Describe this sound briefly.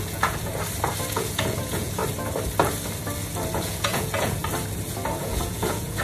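Food sizzling in a frying pan as it is stirred with a utensil, with many short scrapes and taps against the pan over a steady low hum.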